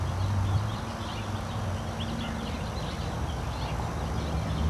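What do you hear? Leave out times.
Outdoor ambience of birds calling.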